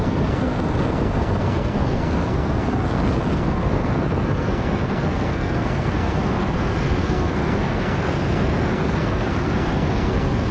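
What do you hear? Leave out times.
Kawasaki Ninja ZX-10R's inline-four engine accelerating.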